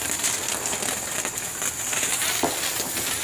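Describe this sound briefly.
Hand-held sparkler burning: a steady hiss with crackling, and a few sharp pops.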